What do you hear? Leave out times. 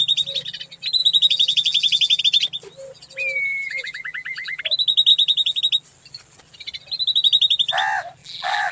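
Bulbul nestlings begging to be fed at the nest.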